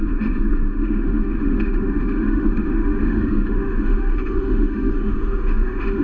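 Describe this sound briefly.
Steady travel noise from a camera riding on a two-wheeler along an asphalt road: wind on the microphone and road rumble, unbroken.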